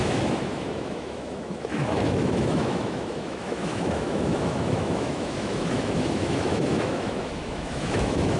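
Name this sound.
ocean waves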